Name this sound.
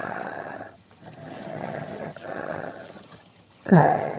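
breathing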